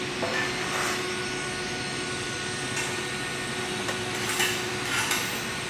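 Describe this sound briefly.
A steady hum with a few light clicks.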